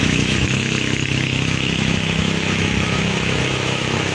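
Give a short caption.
Diesel locomotive engine running with a steady low rumble as the train approaches slowly.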